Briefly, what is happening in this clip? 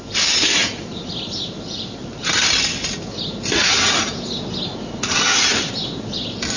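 Scythe swishing and scraping over a hard floor.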